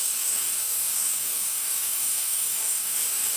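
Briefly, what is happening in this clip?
Plasma cutter arc hissing steadily as the Arccaptain CUT50 torch cuts through quarter-inch steel bar.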